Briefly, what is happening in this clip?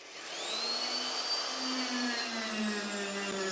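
A Tosan electric die grinder with a ball-shaped bit, running at high speed and carving the natural edge of an Albizia lebbeck wooden dish.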